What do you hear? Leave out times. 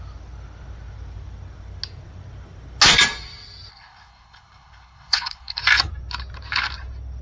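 A single shot from an FX Panthera 500 .30-calibre PCP air rifle.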